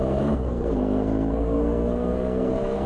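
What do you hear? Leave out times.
Yamaha RXZ 132 cc single-cylinder two-stroke engine pulling away and riding on.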